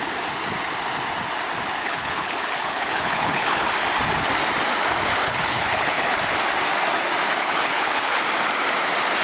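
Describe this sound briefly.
A dense crowd of farmed catfish thrashing and splashing at the surface of a pond in a feeding frenzy as pellet feed is scattered on the water.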